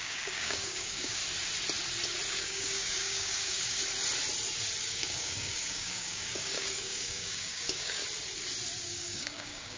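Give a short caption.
Food sizzling as it fries in hot oil in a pan.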